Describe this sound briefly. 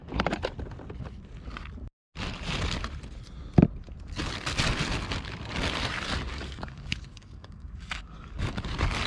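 Plastic bag crinkling and rustling in irregular bursts as it is opened and handled, with a few sharp clicks.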